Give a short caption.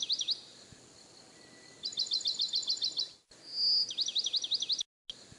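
Bird-like chirping.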